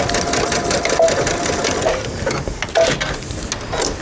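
Brother electric sewing machine stitching steadily through two layers of cotton fabric, the needle running with a rapid, even ticking and a faint motor hum, with a few slightly louder clicks along the way.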